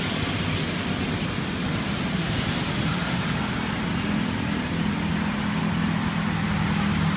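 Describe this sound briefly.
Street traffic: motor vehicles passing, a steady low engine hum with a hiss that swells and fades several times as they go by.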